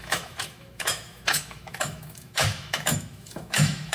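Jack under a car's rear axle being pumped, giving a pair of sharp metallic clicks with each stroke of the handle, about one stroke a second, as it raises the axle so the shock absorber can reach its mount.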